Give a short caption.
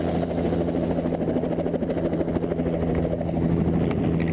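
Bell 206 JetRanger-type helicopter running, its two-bladed main rotor beating rapidly over the turbine.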